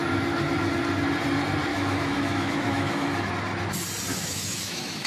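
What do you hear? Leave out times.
Tyre-cutting machine running as it turns a car tyre on its roller and cuts it: a steady mechanical noise with a hiss.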